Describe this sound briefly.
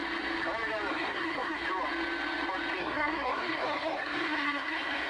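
Galaxy DX-2547 CB base station's speaker receiving a distant station.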